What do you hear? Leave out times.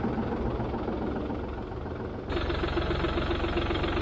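Farm tractor engine running steadily, its low hum shifting abruptly in pitch and loudness a few times.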